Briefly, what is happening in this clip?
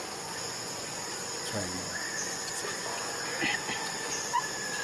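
Steady high-pitched drone of insects in the forest.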